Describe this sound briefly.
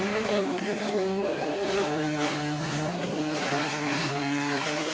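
Engines of several folkrace cars racing on a gravel track, revving up and down so that their overlapping notes keep rising and falling.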